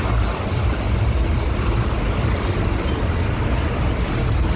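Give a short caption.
Road noise from inside a moving vehicle in slow traffic: a steady low rumble of engines and tyres, with trucks running close alongside.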